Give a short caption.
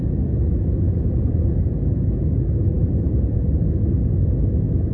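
Jet airliner cabin noise on descent: a steady, loud low rumble of the turbofan engines and airflow, with a faint steady whine above it.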